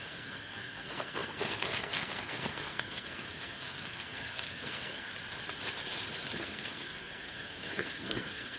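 Leafy ground plants rustling and crackling as they are brushed through and trampled, a busy run of small crisp crackles that grows thicker about a second in.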